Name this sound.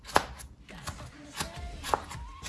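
pop-it toy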